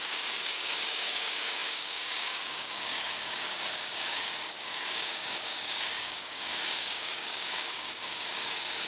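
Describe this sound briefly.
SATAjet 1000 B RP gravity-feed spray gun hissing steadily as it sprays 2K primer, the rush of air and atomised primer swelling and easing slightly with each pass.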